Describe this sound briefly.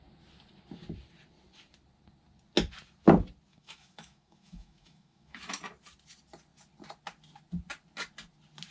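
Irregular knocks and clicks of plastic tyre levers against the wheel rim, with short scrapes and scuffs of rubber, as the tyre of an 8.5-inch e-scooter wheel is levered off by hand.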